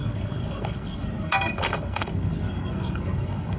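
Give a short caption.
Metal tongs clicking and scraping against a steel platter and a frying pan as cooked lobsters are lifted and set down. There are a few sharp clinks.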